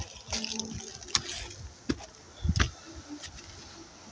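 Footsteps crunching on dry fallen leaves and stony ground: a few scattered faint clicks and crunches.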